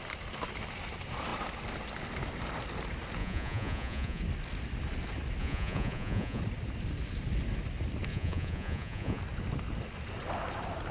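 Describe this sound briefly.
Wind buffeting the camera microphone over the steady low noise of mountain bike tyres rolling on a dirt trail at speed, the loudness swelling and dipping with the terrain.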